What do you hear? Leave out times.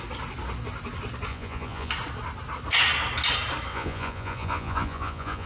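An American bully dog panting steadily. Several sharp knocks cut through it.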